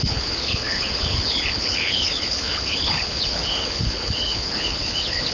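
A steady high-pitched insect drone with small birds chirping on and off over it. A knock right at the start and two lighter ones about four seconds in.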